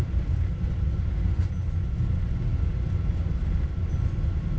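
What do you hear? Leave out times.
Steady low rumble inside a Boeing 787 flight deck as the airliner rolls along the runway: engine and airframe noise, with a faint steady whine above it.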